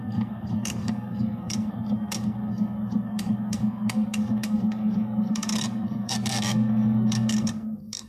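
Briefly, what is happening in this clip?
1981 Emerson friction-drive ceiling fan motor running with its blades off: a steady electrical hum.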